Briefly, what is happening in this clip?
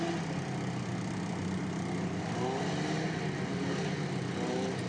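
UAZ Patriot engine working hard under load and revving up in two long rises as the 4x4 pushes through deep mud with its differentials locked.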